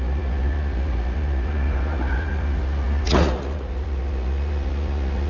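Goodman heat pump outdoor unit running with a steady low hum, its contactor closed on a call from the thermostat. One sharp clack about three seconds in.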